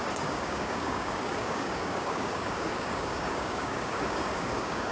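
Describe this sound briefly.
Steady rush of a flowing river, with a few faint clicks.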